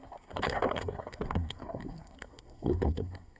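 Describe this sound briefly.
Underwater noise picked up by a camera mounted on a speargun.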